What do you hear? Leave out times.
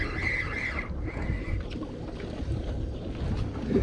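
Boat at sea with a steady low rumble and wind on the microphone.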